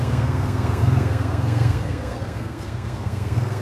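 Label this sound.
vehicle engine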